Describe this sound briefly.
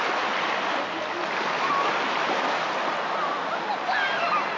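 Small waves of the Black Sea washing steadily onto a sandy beach, with short high voices or calls over the surf.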